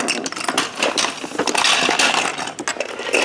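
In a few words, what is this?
toy pieces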